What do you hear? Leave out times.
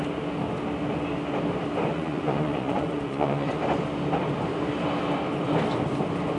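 Inside a 485-series electric train car running at speed: a steady rumble of wheels on rail, with repeated clicks and clacks from the rail joints.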